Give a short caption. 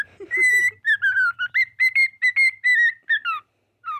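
Cockatiel singing at close range in warbling whistled phrases: a short phrase.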